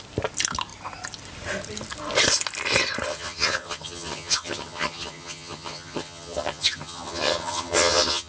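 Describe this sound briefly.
Chewing and biting of steamed pork momo dumplings dipped in tomato achar, a run of irregular short wet mouth noises and bites.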